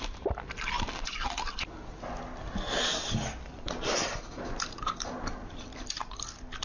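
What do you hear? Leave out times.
Biting into and chewing frozen jelly, a dense run of sharp, crackling crunches one after another.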